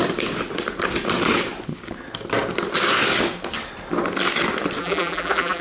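Brown paper and clear packing tape on a parcel crinkling and tearing under the hands as it is pulled open, in irregular rustles, with the loudest, longest rip about two and a half seconds in.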